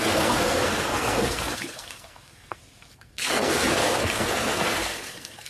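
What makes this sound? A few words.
water pouring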